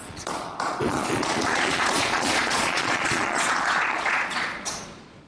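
Applause from the members of a legislative chamber: a few scattered claps, then dense clapping building about half a second in and dying away near the end.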